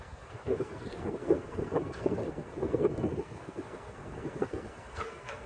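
Wind buffeting the camera's microphone: an uneven, gusting rumble that rises and falls.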